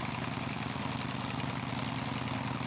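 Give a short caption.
Twin radial engines of an Avro Anson running at low power as it taxis: a steady engine drone with a fast, even pulsing beat.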